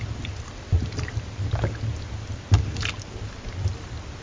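A metal spoon scrapes thick cream-style corn out of a tin can into a steel pot, with wet squishy plops and a few sharp clinks of spoon on can and pot, over a low steady rumble.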